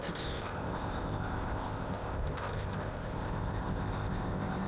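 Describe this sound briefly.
Semi truck's diesel engine and road noise heard from inside the cab as the truck drives slowly, a steady low rumble.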